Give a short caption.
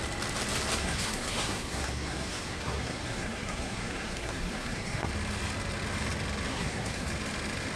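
Oil sizzling on a hot flat-top griddle over a steady low hum.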